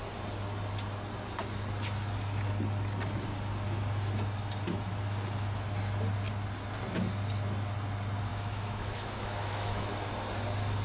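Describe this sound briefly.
Soda cans and plastic bottles being handled and set onto store shelving, with scattered knocks and rattles.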